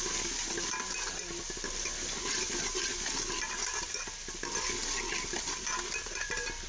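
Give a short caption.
Steel spoon stirring chicken and potatoes in spice masala in a metal pot, scraping and knocking against the pot over a steady frying sizzle.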